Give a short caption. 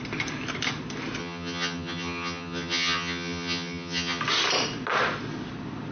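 Irregular clicks, taps and rattles of hand tools and metal and plastic parts as a Stihl MS462 chainsaw is taken apart, with a wrench working on its fasteners.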